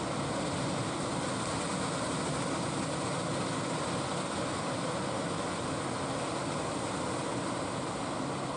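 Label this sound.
surf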